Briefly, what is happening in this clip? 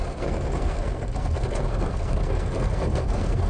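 Sedan driving in heavy rain: a steady low rumble of engine and tyres on wet road, with rain noise on the car.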